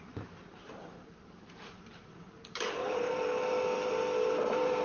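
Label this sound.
hand mixer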